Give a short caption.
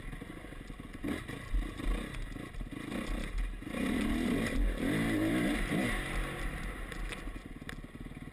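A Honda CRF250R enduro dirt bike's single-cylinder four-stroke engine, heard from on the bike as it is ridden along a rough trail.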